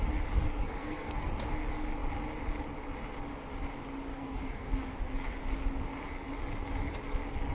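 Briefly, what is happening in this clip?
Electric bike's assist motor whining steadily under load on an uphill climb, its pitch drifting slightly, over low wind rumble on the microphone. A few light clicks and rattles.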